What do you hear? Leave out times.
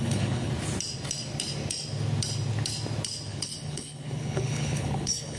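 Tent stakes being hammered into the ground.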